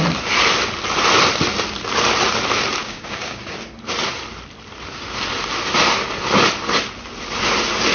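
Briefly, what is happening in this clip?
White plastic wrapping crinkling and rustling in irregular bursts as it is handled and pulled open.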